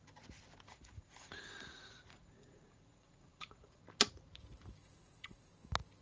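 Light handling of takeaway food and its packaging: a plastic fork working curry sauce onto bread, with a soft rustle of the cardboard box and paper bag. Scattered small ticks, and two sharp clicks about three and a half and five and a half seconds in, the first the loudest.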